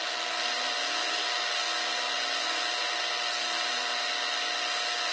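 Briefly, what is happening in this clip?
Milling machine spindle running with an end mill cutting the teeth of a metal workpiece: a steady machining hiss and whine.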